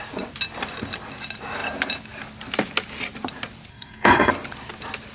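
Kitchenware being handled on a counter: scattered light clinks and taps, with one louder ringing clank a little over three and a half seconds in.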